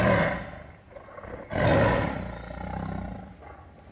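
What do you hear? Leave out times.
Tiger roaring.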